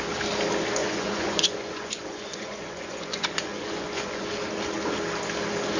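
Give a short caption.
A steady rushing hiss with a low hum runs throughout. A few sharp metallic clicks come and go, the T-handled Allen wrench and pipe plugs knocking against the cast-iron touch control housing as the plugs are run in.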